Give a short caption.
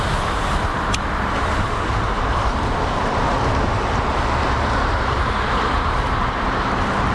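Busy city street traffic, a steady loud rumble of passing motor vehicles heard from a moving bicycle.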